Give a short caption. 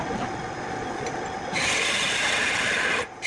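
Wood lathe spinning a wooden vase blank while a hand-held turning chisel cuts and scrapes it, with a steady hum underneath.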